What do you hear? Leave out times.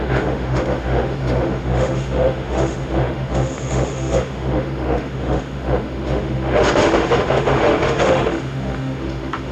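Ride noise inside a Girak six-seat gondola cabin: a steady low hum with fast, even ticking as the cabin runs along the haul rope.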